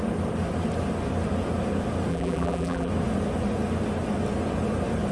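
2015 GMC Sierra's 5.3 L V8 idling steadily.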